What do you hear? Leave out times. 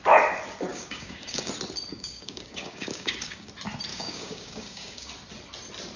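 Yorkshire terriers yipping and barking in play.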